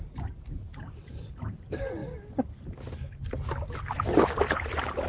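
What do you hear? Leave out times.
Hooked kokanee salmon splashing at the surface beside the kayak as it is brought in to the landing net.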